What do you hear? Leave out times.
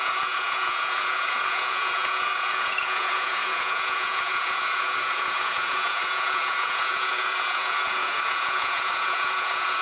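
Bench milling machine running with an end mill taking light facing cuts on a model-engine casting.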